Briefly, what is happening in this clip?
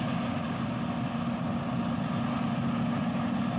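John Deere 975 combine harvester running steadily under load while threshing and unloading grain through its auger, a constant diesel drone with a steady hum, with a tractor running alongside.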